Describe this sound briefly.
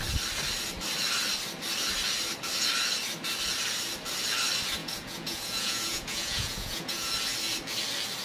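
Epson LX-310 nine-pin dot-matrix printer printing line after line: a rasping buzz from the print head on each pass, with a short break between passes. It keeps printing without stalling, its print head freshly cleaned.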